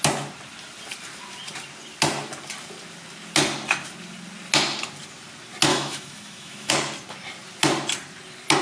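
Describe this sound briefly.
A heavy knife chopping through slabs of skin-on wild boar meat onto a wooden chopping board.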